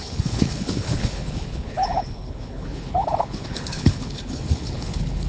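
Domestic turkeys calling, two short calls about one and a half and three seconds in, over faint scattered clicks and scuffling.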